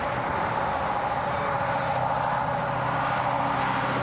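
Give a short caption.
A steady mechanical drone of a running engine, with a constant low hum under higher tones.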